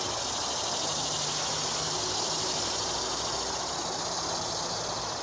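Steady, high-pitched chorus of insects buzzing in overgrown summer grass and brush.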